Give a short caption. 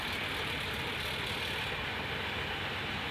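Small silage round baler and wrapper running, a steady, unbroken mechanical noise.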